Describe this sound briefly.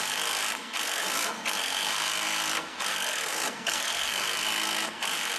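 Cordless power wrench on a socket extension, run in about eight loud bursts with short breaks, working a rust-seized bolt on the transmission cooler line on and off, back and forth, to free it without heat. A steady motor whine sits under several of the bursts.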